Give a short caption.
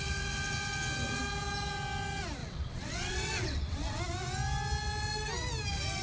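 Petrone quadcopter's propeller motors whining as it drives the boat hull across the water, over a low rumble.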